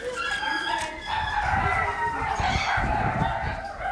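An animal's drawn-out call lasting about two seconds, over low thumps.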